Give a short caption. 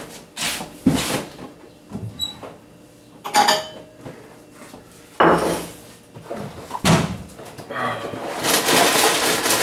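Kitchen handling sounds: cupboard doors and drawers opening and shutting and dishes being set down, as a string of separate knocks and clicks.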